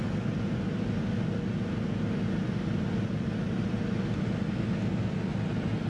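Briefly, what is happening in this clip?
A boat's engine running steadily, a constant low drone with a few held tones and no change in speed.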